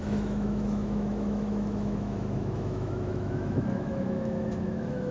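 Interior sound of a double-decker bus on the move: the engine and cooling fan make a steady drone, with a whine that rises and then falls in pitch.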